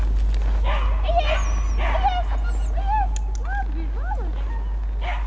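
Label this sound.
dog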